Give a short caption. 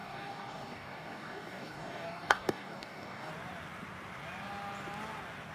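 Softball bat bunting pitched balls.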